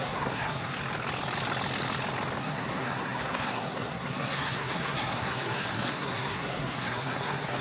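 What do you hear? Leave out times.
English Electric Class 37 diesel locomotive 37029 working hard as it hauls the train, its V12 engine giving a loud, steady drone with a steady high whistle over it, heard from the coach just behind.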